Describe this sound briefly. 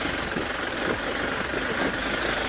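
Hero Xpulse 200 4V's single-cylinder engine running steadily as the bike rides slowly over a rocky, muddy dirt track.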